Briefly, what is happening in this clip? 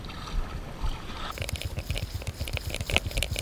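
Footsteps splashing and sloshing through ankle-deep water as someone wades to shore.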